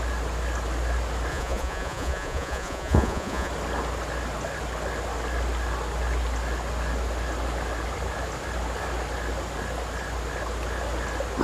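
Outdoor ambience at a creek's edge: a steady low rumble and hiss with a faint, evenly repeating chirp throughout, and a single sharp click about three seconds in.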